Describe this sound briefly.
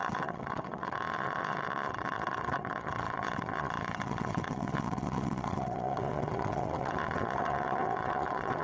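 ATV engine running steadily as it is ridden.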